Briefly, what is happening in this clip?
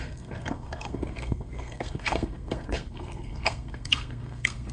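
Close-miked chewing and crunching of food with many sharp, irregular clicks and mouth smacks, over a faint steady low hum.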